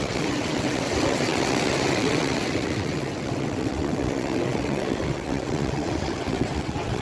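Steady wash of surf breaking on a sandy beach, with wind buffeting the microphone.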